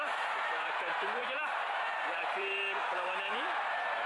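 A man talking close to the microphone over the steady noise of a large stadium crowd.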